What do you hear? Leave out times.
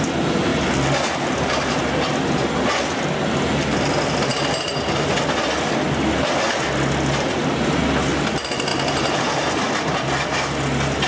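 Hydraulic breaker on a Brokk 800 demolition robot hammering continuously at the mouth of a steel ladle, knocking built-up slag off the hot lip.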